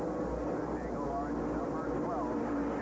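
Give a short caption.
Engines of NASCAR modified race cars running at speed around the oval, pitch rising and falling as cars pass, on a dull, muffled old recording, with indistinct voices mixed in.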